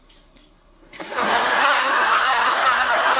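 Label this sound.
audience laughter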